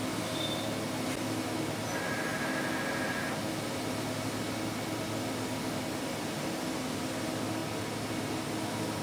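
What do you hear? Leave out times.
FANUC RoboDrill vertical machining center running a cutting program, its spindle and the machine making a steady whirring hiss with several steady tones.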